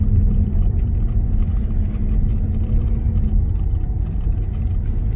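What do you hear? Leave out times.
Car engine and tyre rumble heard from inside the cabin as the car creeps forward and turns at low speed.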